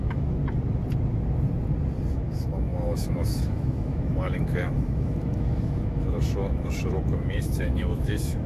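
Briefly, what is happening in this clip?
A truck's engine and tyre noise heard from inside the cab while driving.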